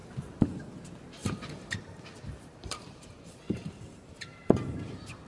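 Badminton rally: rackets striking the shuttlecock in sharp cracks about a second apart, the loudest near the end.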